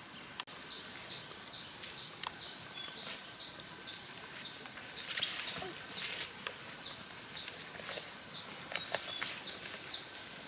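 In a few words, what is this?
rooster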